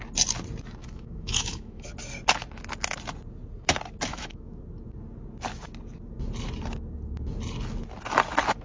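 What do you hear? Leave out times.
Fried food and its cardboard and paper packaging being handled, heard as repeated short scraping, crackling and crunching sounds over a steady low hum.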